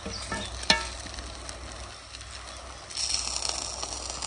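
Pancake batter and sausages frying on a hot muurinpohja griddle pan, a steady crackling sizzle. A sharp click comes about half a second in, and the sizzle grows louder and brighter a little past halfway.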